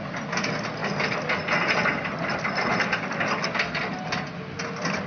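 Diesel engines of a Hitachi excavator and a concrete mixer truck running, with a dense rattling clatter of gravel being tipped from the excavator's bucket into the mixer's hopper, loudest in the middle.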